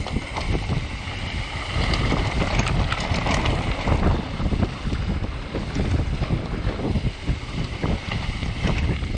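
Wind buffeting the microphone of a camera on a mountain bike descending a dirt singletrack, with the tyres rolling over the trail and frequent short knocks and rattles as the bike runs over bumps.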